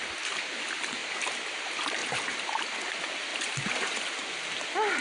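Shallow river water running steadily, with small splashes and knocks from people wading and swimming in it. Near the end there is a short pitched call.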